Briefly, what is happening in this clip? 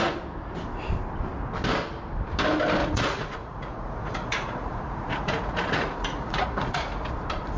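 Irregular knocks, clicks and rustles from running a thin telephone cable by gloved hands along overhead timber beams.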